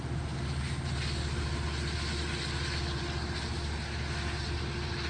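Diesel locomotive engine running steadily: a deep, even hum with a steady higher tone above it.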